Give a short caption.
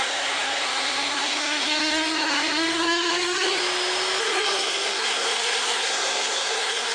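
Triton TA1200BS belt sander running free in the hand, off the work.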